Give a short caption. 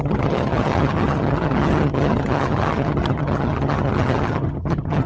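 Strong blizzard wind buffeting the microphone.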